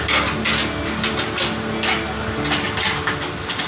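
Irregular light clicks and taps, about a dozen, from hands handling H0m model railway coaches on a test track.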